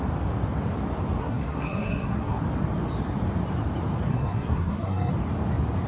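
A steady low rumble of outdoor background noise, with faint, brief bird chirps now and then: one about two seconds in, then several small high ones later on.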